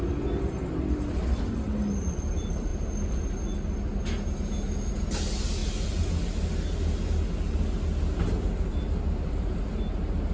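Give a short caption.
Cabin sound of a 2013 Eldorado National Axess transit bus under way: a steady low engine and road rumble.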